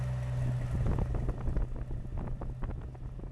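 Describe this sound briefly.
Tractor engine running at a steady speed while under way, a low even drone.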